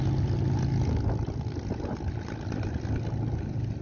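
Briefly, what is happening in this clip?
Two-seat Spitfire's Rolls-Royce Merlin V12 running at idle on the ground, propeller turning, its note shifting a few times.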